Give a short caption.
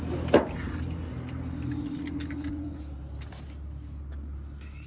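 A Chevrolet pickup's driver door being handled.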